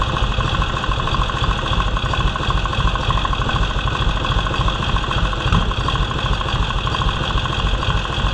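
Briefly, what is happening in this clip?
1946 Indian's flathead V-twin engine idling steadily while it is being tuned, with a rapid low pulsing from its firing.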